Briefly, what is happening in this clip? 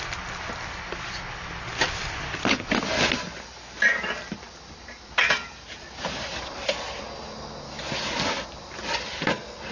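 Camp-kitchen handling: repeated sharp clinks and knocks of cookware and gear being picked up and set down on a table, with water being poured.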